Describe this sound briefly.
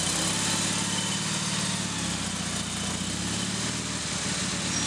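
Gravely riding tractor's engine running steadily under load while plowing snow with a front blade, its pitch rising and falling a little as the load changes.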